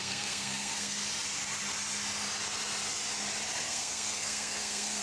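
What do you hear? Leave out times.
A pro stock pulling tractor's turbocharged diesel engine running flat out under full load, pulling the sled. It gives a strong high hiss over a steady engine note.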